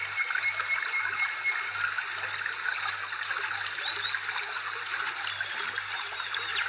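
Steady trickling, babbling water, full of small crackles, with a few thin high chirps now and then.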